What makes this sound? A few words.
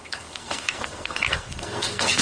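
gunshot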